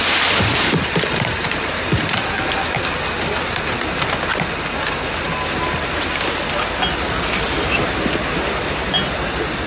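Outdoor ambience: a steady hiss with scattered sharp clicks, knocks and clinks, thickest and loudest in the first half and thinning out later.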